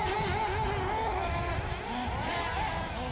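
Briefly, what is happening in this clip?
Several 1/8-scale nitro RC buggies' small two-stroke glow engines revving around the track. Their high whines rise in pitch again and again and overlap one another.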